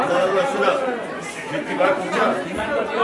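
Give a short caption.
Overlapping chatter of a group of people talking at once in a large hall, with no single voice standing out.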